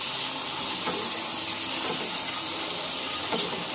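Potato pieces and freshly added wet tomato pieces sizzling steadily in hot oil in a non-stick pan, with a few light scrapes of a wooden spatula stirring them.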